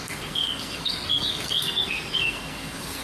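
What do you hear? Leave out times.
Songbirds singing: overlapping short trills and chirps from several birds throughout.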